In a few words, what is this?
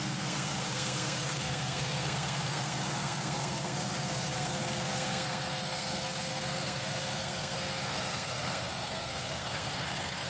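diesel locomotive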